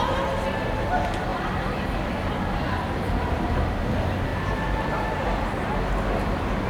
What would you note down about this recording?
The is a new bar in town and is not that great. Waiting for the piece of pizza an listening to the sounds of the street.